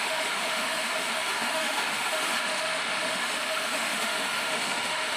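Homemade wood lathe running steadily, its electric motor giving a steady hum, while a flat chisel scrapes and cuts the spinning wooden stair spindle.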